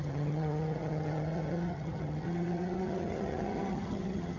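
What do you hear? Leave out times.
BMW Compact race car's engine under racing load, heard from inside the stripped cabin.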